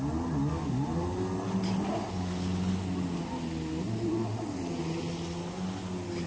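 Jet ski engine running out on the water, its pitch swinging up and down for the first couple of seconds as it turns and throttles, then holding steadier as it runs off.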